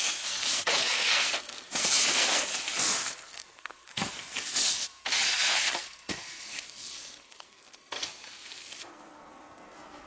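Snowboards scraping and sliding over snow and a wooden picnic table, in a string of rough bursts with a few sharp impacts from the board striking. It gets quieter about eight and a half seconds in.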